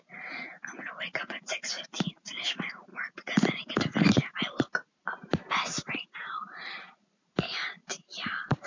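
A girl whispering rapidly, close to the microphone.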